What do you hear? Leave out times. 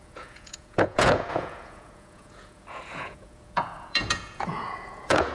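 Metal hand tools clanking and knocking against steel suspension parts while a stabilizer bar end link is worked loose: about five sharp metallic knocks that ring briefly, spaced irregularly.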